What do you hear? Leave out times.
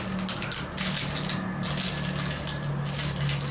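Crinkling and tearing of a plastic trading-card pack wrapper being opened by hand: a quick, irregular run of crackles.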